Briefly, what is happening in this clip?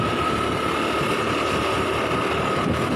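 Small motorcycle engine running at a steady cruise while riding, with road and wind noise and a constant steady whine.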